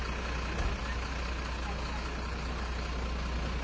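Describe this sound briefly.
A heavy diesel emergency vehicle's engine running steadily at idle.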